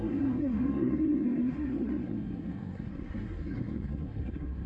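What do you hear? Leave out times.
Kawasaki KX250XC dirt bike engine being ridden hard, its revs rising and falling over and over as the throttle is worked.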